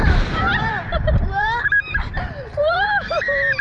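Two riders on a Slingshot reverse-bungee ride laughing and shrieking with high, swooping voices, with wind rushing over the microphone for the first second or so.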